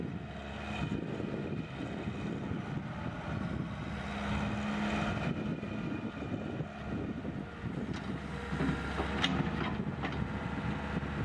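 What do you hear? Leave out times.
The Isuzu four-cylinder diesel engine of a 1988 Koehring 6608 mini excavator running steadily while the hydraulics swing the machine and work the boom, with a higher whine coming and going as the hydraulics are worked.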